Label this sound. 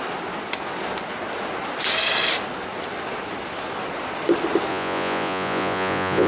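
cordless drill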